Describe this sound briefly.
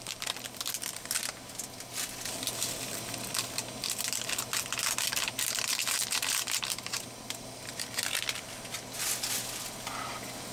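Noodles boiling in a foil pan on a small camp stove, crackling and sputtering, over a steady low hum.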